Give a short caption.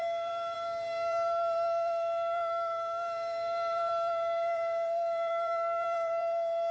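Federal Signal 2001 DC rotating outdoor warning siren sounding a steady single-pitch tone.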